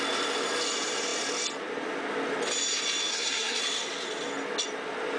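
Bandsaw cutting a notch into a Paulownia wood fireboard for friction fire. The blade's higher cutting noise goes for about two seconds, drops away for a second while the saw keeps running, then cuts again for about two seconds.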